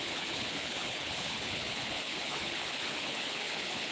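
Large waterfall cascading down a stepped rock face into a pool: a loud, steady rush of falling water.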